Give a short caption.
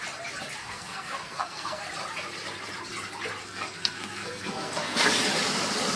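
Indoor water-wall fountain with an extra splashing circulation that imitates a waterfall.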